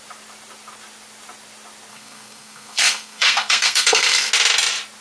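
A sharp knock, then a quick clatter of metal hand tools being picked through on a desktop.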